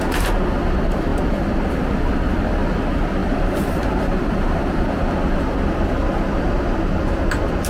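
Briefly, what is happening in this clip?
Steady cabin noise of a Boeing 777-300ER airliner in cruise, a constant engine and airflow rush.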